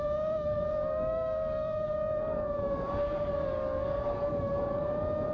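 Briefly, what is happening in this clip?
Motors and propellers of a 285 mm FPV quadcopter whining at a steady high pitch that wavers slightly with throttle, picked up by the onboard camera.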